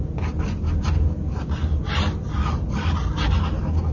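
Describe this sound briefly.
Cardstock being handled and rubbed: short papery scrapes and rustles as a white card panel is turned over and glue is run along its back with a liquid glue applicator.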